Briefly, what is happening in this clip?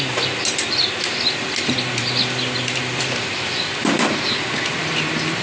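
Small metallic clicks and clinks of a spanner working the oil filler cap on an electric jackhammer's gear housing.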